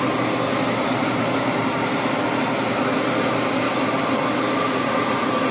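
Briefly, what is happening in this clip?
Horizontal boring mill running, its boring bar taking a light cut of about five thousandths a side through the weld-repaired pin bore of a Caterpillar 950 Z-link. A steady machine noise with a constant whine.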